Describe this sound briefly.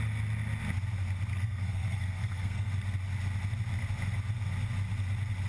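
Aventura amphibian ultralight's pusher engine and propeller running steadily, with a rushing hiss of wind and water as the hull skims across the lake.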